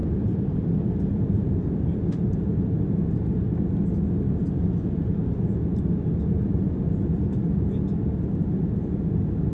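Steady, deep cabin noise of a jet airliner in flight: the even drone of the engines and the rush of air past the fuselage, heard from a window seat. A few faint light clicks sit above it.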